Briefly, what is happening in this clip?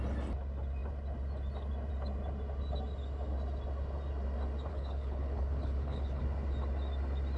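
Heavy diesel earthmoving machinery running.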